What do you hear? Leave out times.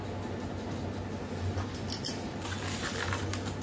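A steel spoon stirring grated cucumber and curd in a stainless-steel bowl: light scrapes and clicks of spoon on metal.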